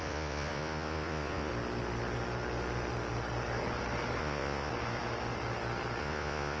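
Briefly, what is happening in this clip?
Paramotor engine and propeller running steadily in flight.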